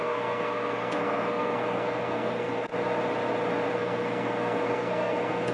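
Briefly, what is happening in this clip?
Metal lathe running with the chuck spinning: a steady machine hum with several steady whining tones from the motor and headstock gearing, and a few faint clicks.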